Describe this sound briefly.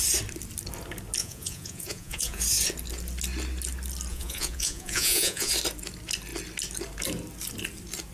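A person chewing food close to the microphone, with sharp crunches scattered irregularly through. A steady low hum runs underneath.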